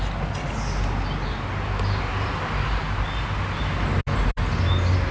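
Steady background noise with a low hum and a few faint, short high chirps, with two brief dropouts in the audio.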